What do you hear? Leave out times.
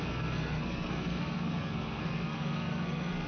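Heavy diesel dump truck engine running steadily, a low hum under a rumbling, dusty road noise. The sound changes abruptly at a few points.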